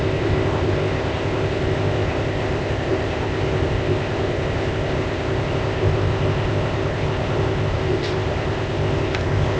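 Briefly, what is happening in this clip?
A steady low machine hum with a hiss over it, unchanging throughout.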